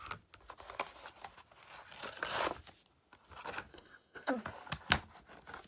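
Cardboard and plastic toy-car blister packaging being torn open by hand, with crinkling and several short ripping bursts, the longest about one and a half seconds in.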